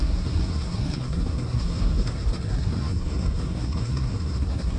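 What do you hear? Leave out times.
Honda E-Clutch sports bike's inline-four engine running steadily.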